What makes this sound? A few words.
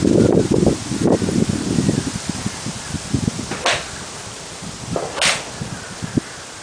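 golf club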